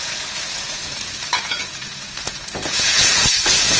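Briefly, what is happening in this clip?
Ginger-garlic paste sizzling in hot oil in a nonstick pan.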